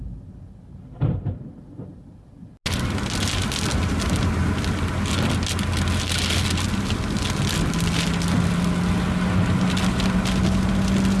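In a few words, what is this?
rain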